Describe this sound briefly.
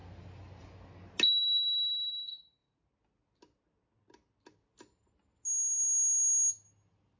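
Ultrasonic pest repeller giving off audible high-pitched tones.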